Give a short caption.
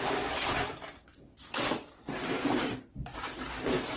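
Crisp homemade potato chips rustling and crackling as handfuls are scooped from a baking tray and dropped into a plastic storage box, in irregular bursts with short pauses and a couple of louder crunches.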